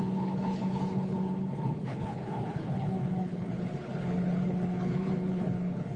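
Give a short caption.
Cabin sound of a VW Scirocco 2.0 TSI (turbocharged four-cylinder) at around 200 km/h, with engine, tyre and wind noise. The engine note holds steady.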